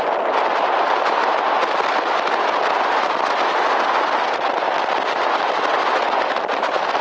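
Steady rush of wind buffeting the microphone on the deck of a moving lake sightseeing boat, with a fine crackle throughout.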